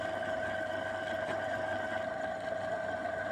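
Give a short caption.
Motor of a potter's wheel running with a steady whine as the wheel spins, its pitch not changing.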